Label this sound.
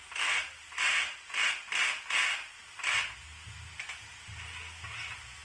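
cordless drill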